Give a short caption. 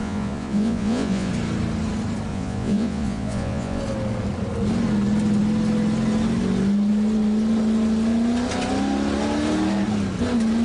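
1967 Shelby GT350's V8 engine at full race effort, heard from inside the cabin.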